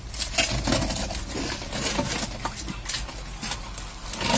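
Light scattered scraping, knocking and rustling as a dug-out ceramic squat-toilet pan is handled and lifted from loose soil and dry leaves.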